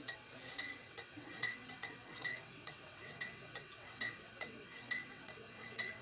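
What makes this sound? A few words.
spoon in mug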